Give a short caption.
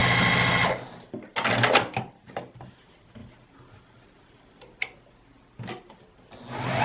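Electric home sewing machine running as it top-stitches a narrow folded fabric strap.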